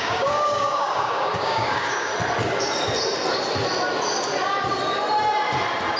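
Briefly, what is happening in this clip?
A basketball bouncing repeatedly on a wooden court floor during play, with many short knocks throughout, echoing in a large sports hall.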